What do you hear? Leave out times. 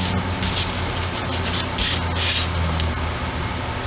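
Paper being handled and rubbed by hand in short, scattered scrapes and rustles.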